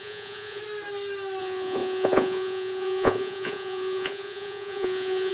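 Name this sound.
wood knocks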